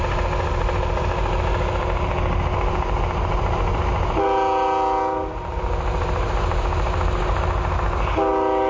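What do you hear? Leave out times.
Freight train of covered hopper cars passing close by, with a steady rumble and clatter of wheels on rail. After a cut, a locomotive's air horn sounds over low wind rumble.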